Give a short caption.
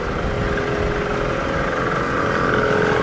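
Street traffic.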